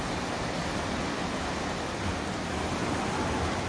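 Steady wind noise with distant surf.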